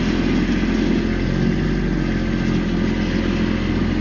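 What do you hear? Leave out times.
Kubota BX-series compact tractor's three-cylinder diesel engine running steadily, heard close up from the operator's seat as the tractor drives along.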